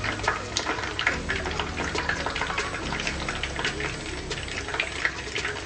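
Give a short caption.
Cookie dough pieces deep-frying in hot refined oil on a low flame: a steady sizzle full of small, fast crackles.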